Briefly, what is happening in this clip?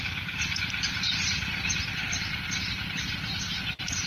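Outdoor rural ambience: a steady low rumble under many faint, quick chirps of birds and insects.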